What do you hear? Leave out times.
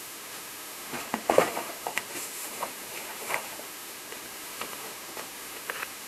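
Scattered light clicks and rustles of hands handling an RCA video cable and plugging it into the projector's input panel.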